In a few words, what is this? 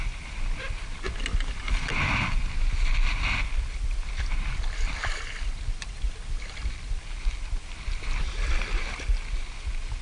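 kayak paddle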